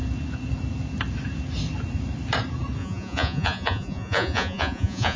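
A pen stylus tapping and clicking against a tablet or smart-board surface while a curve and numbers are written: a few scattered ticks, then a quick irregular run of them over a low, steady hum.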